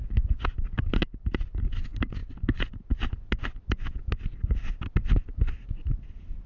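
Handling noise from fingers rubbing and tapping on a GoPro's plastic housing: an irregular run of clicks and scrapes, several a second, over a low rumble.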